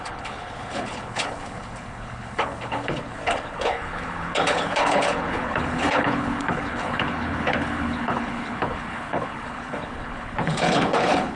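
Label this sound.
power tool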